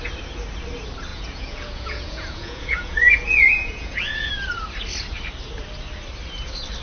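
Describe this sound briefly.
Small birds chirping in short scattered phrases, over a steady low rumble of outdoor background noise.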